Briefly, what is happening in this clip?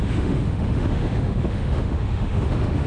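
Steady wind noise on the microphone of a car-mounted GoPro, over the road and tyre rumble of the moving car.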